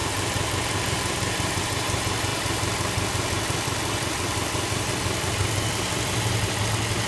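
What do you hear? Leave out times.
Subaru EJ208 twin-turbo flat-four engine idling with a rapid, even knock from inside the engine, the fault the owner is recording.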